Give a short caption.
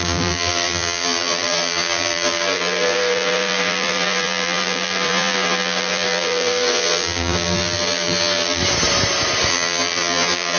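Angle grinder running steadily with a high motor whine while a steel knife blade is held against its spinning disc to sharpen the edge. The grinding hiss of steel on the disc changes several times as the blade is pressed on and moved along.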